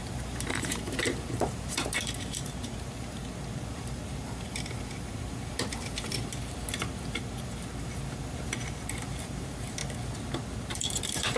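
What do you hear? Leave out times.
Scattered small clicks and rattles as the circuit board and wiring of an Ibanez DE7 delay pedal are handled and fitted back into the pedal's case.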